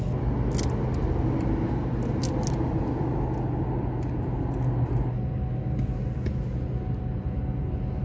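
Steady low background rumble with a constant hum, the outdoor drone of traffic or machinery, with a few faint light clicks over it.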